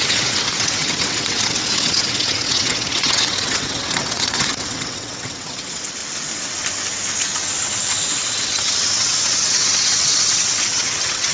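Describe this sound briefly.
Märklin H0 model trains running on stamped-steel M-track.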